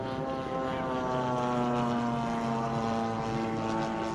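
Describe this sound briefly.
Engines and propellers of radio-controlled warbird model airplanes running in flight.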